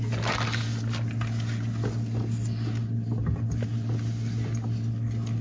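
Gloved hands pressing and turning a chicken breast in a glass bowl of flour: soft pats, with a brief rustle about half a second in and a couple of small knocks later. A steady low hum runs underneath.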